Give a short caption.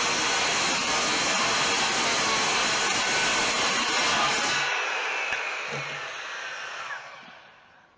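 Corded DeWalt circular saw running loud as it cuts through a wooden board.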